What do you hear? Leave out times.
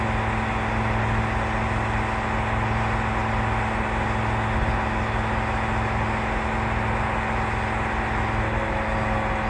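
Steady engine drone of a truck-mounted 22-metre aerial platform, its engine running to power the boom's hydraulics as the boom moves.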